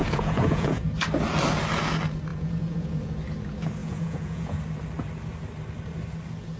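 A low, steady rumbling drone that slowly fades away, with a few clicks and a short hiss about a second in.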